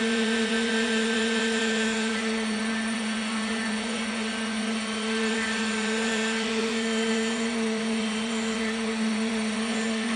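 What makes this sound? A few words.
CNC router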